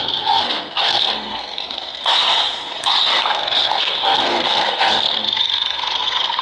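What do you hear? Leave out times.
Lightsaber sound font playing from a Proffieboard V2 through the hilt's 28 mm speaker: a steady buzzing hum that swells and falls again and again as the blade is swung.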